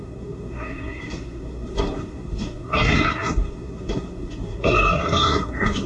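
A house cat meowing three times: a faint meow about a second in, then two louder meows about three and five seconds in.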